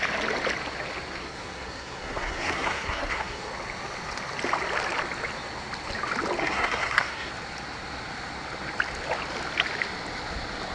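Kayak paddle strokes in river water: a splash and trickle about every two seconds over a steady wash of water.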